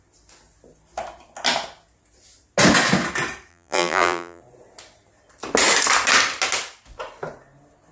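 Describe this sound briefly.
Aluminium drink cans being crushed one after another in a homemade wooden lever can crusher.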